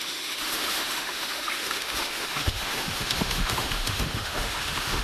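Water trickling and splashing steadily in an aquaponic grow bed. From about two seconds in, low thumps and knocks as the cauliflower's stem is cut and the plant is pulled out of the bed.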